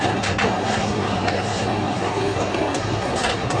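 A steady low room hum with a few light clicks of small makeup items, bottles and pencils, being handled on a dressing table: a cluster of clicks near the start and two more near the end.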